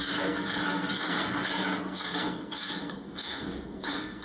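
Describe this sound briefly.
A hand wrench tightening a nut and bolt on a lawn sweeper's steel frame.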